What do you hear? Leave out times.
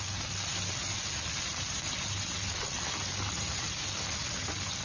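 Okonomiyaki sizzling steadily on a hot teppan griddle. A few light taps sound over it.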